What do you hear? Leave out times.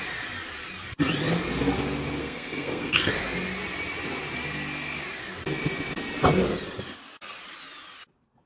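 Corded electric drill boring holes through the wooden panel of a pine cabinet.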